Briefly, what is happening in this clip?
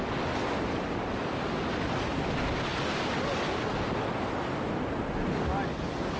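Class III whitewater rapids rushing and churning steadily around a small inflatable raft, heard up close from the boat.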